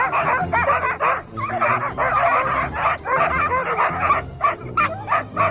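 A pack of Greenland sled dogs barking, yipping and whining all at once in a dense, excited chorus, typical of a dog team at feeding time. Near the end the chorus thins into separate sharp barks.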